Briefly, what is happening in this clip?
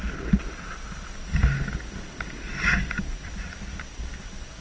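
Snowboard sliding and turning on packed snow: a scraping hiss from the edge that swells and fades with each turn, over a steady low rumble, with a few sharp thumps as the board hits bumps.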